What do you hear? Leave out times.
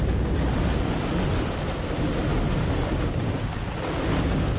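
Microburst storm wind blasting across a sailboat's cockpit, a heavy, steady rumble of wind on the microphone, with the cockpit canvas flapping and rough water rushing past.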